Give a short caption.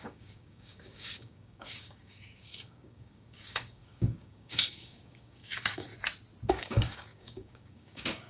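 Paper being handled: rustling and tearing in short, irregular bursts, with small taps and clicks between them.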